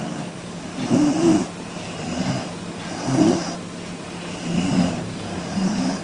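Chocolate Labrador puppy snoring faintly in its sleep, about five soft snoring breaths at an even pace, a little over a second apart.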